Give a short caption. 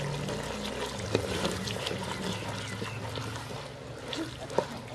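Wooden spoon stirring boneless chicken pieces and ginger-garlic paste frying in ghee in a clay pot.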